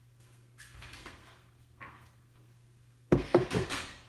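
Kitchen handling: quiet rustling and a light tap, then a quick run of several sharp knocks and clatter near the end as a freshly candy-coated apple on its stick is set down on a silicone baking mat.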